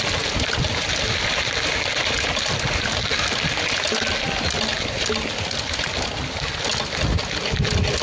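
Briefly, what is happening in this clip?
Bicycle rolling along a concrete road: steady tyre and wind noise on the handlebar-mounted microphone, with small rattles and clicks.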